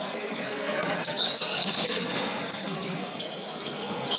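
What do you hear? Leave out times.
Basketball game on a hardwood gym floor: sneakers squeaking in short chirps, the ball bouncing, and players' voices calling out.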